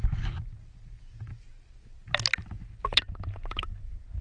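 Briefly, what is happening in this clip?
Muffled underwater sound picked up by a GoPro in its waterproof housing, held submerged in a rock pool.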